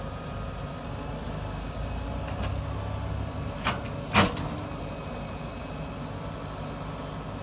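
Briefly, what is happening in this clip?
JCB 3DX backhoe loader's diesel engine running steadily while the backhoe digs and loads soil, with scattered sharp clanks and knocks from the bucket and arm.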